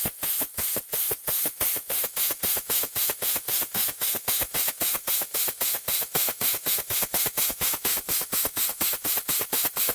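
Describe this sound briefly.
A 1918 Brunner air compressor converted into a compressed-air engine, running with a hiss of air and a regular chuff at each exhaust stroke.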